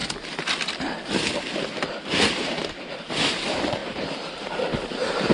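Brambles and hedge branches rustling and crackling as someone pushes and climbs through a thick hedge, with stronger rustles about once a second.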